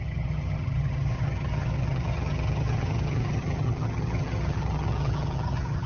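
An off-road 4x4's engine idling close by: a steady, low, even running sound.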